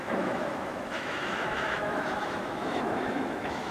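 Steady background noise with no distinct events.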